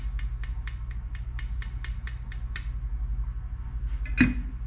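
Quick, even clicking, about four or five a second, that stops about three seconds in. Then one sharp clink as a stir stick strikes the glass cup of plastisol, all over a low steady hum.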